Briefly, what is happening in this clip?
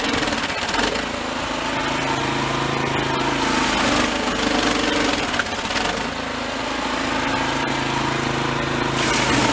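Toro Snowmaster 724 QXE snowblower's single-cylinder engine running under load in heavy, refrozen snow.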